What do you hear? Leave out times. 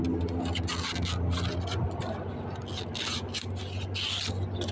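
A knife blade scraping along a coconut leaf midrib in a series of short, rasping strokes, stripping the leaf blade off to clean the stick for a walis tingting broom.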